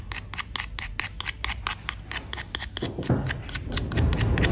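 Small plastic spatula stirring paint into thick leather filler in a plastic bottle cap, making rapid, even scraping clicks, several a second. About three seconds in, a louder low noise joins the scraping.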